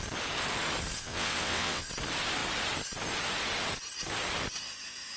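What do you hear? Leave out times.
Handheld angle grinder with a disc grinding into white stone.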